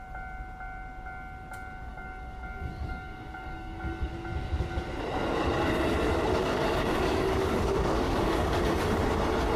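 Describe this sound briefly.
Japanese level-crossing warning bell ringing steadily while a JR East E233-series electric commuter train rumbles and clatters over the crossing and drowns it out.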